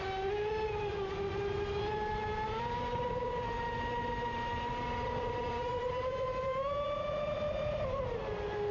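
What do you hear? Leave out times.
Leopard 4082 2000kv brushless motor in an RC speedboat whining at speed.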